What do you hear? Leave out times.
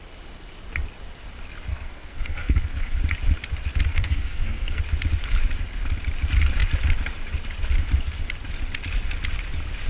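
Wind buffeting a helmet-mounted camera microphone as a mountain bike rolls down a muddy, snowy track, with scattered sharp clicks and rattles from the bike and the stones under its tyres.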